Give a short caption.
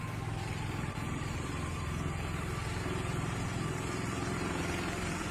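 Bell Boeing V-22 Osprey tiltrotor hovering in helicopter mode. Its twin turboshaft engines and proprotors make a steady heavy drone.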